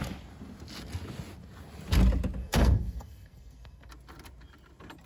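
Two loud, short thumps about half a second apart inside a car's cabin, followed by scattered light clicks as knobs on the dashboard are handled.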